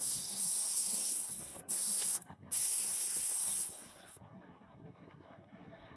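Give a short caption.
Compressed-air gravity-feed spray gun hissing as it sprays a leather colour coat onto a worn leather car seat, laid on in thin layers.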